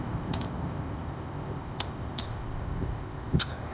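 A few separate clicks from a computer keyboard and mouse, spaced unevenly, the loudest a little past three and a half seconds in, over a faint low room hum.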